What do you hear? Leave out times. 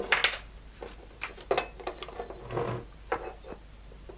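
Irregular light metallic clicks, scrapes and knocks as a screwdriver turns out the ground-strap screw and the tape drive's front cover is handled.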